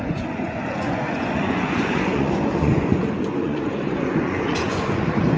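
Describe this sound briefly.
Steady rushing noise of a bicycle ride: wind on the phone's microphone and the tyres rolling over tiled paving.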